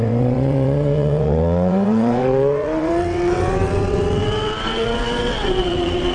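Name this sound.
motorcycle engine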